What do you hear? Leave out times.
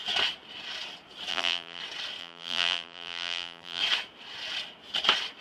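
A crosscut saw worked by one person through a large log.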